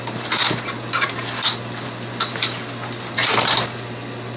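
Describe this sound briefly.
Dry twigs rustling and crackling against each other as twine is wound tightly around a bundled broom head. There are scattered sharp clicks and snaps.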